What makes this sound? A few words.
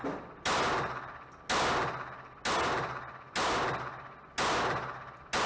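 pistol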